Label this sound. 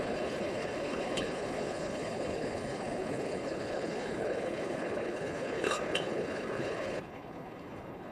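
pouring water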